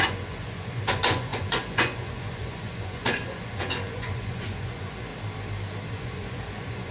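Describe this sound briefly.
A frying pan clacking and knocking lightly against a gas hob's pan grate at irregular intervals as it is set down and swirled to melt butter, over a steady low hum.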